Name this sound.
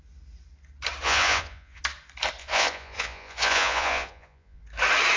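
drill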